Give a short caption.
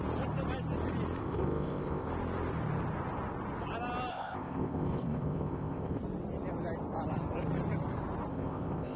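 Motorcycle engine running while riding, with heavy wind noise on the microphone; the engine note shifts in steps several times as the speed changes.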